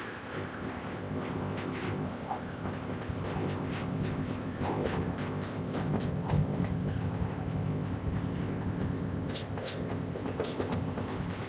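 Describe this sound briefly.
Double-stack intermodal container cars rolling past close by: a steady rumble of steel wheels on rail with clicks and clatter from the wheels and couplings.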